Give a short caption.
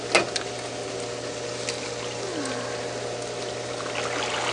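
Water splashing in an above-ground pool as someone climbs in at the plastic ladder.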